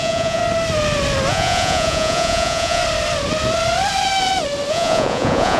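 FPV freestyle quadcopter's four T-Motor F60 Pro II 2700 kV brushless motors and propellers whining, heard from the onboard camera; the pitch dips and rises several times as the throttle changes. Wind rushes over the microphone.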